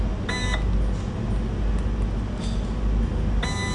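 Small stepping motor on a positioning stage jogging under a Vexta SG8030J pulse controller, running with a steady whine at its set jog speed: a short burst about half a second in, then a longer run of about a second near the end. Faint clicks of the controller's buttons fall in between.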